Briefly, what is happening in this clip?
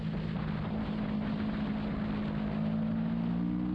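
Sport motorcycle engine running under way at road speed, with wind rushing over the microphone.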